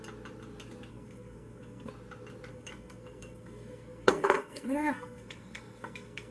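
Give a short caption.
A utensil stirring liquid in a glass mixing bowl.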